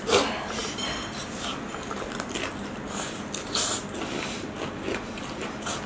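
Two people slurping and chewing noodles, with short slurps and mouth noises scattered through.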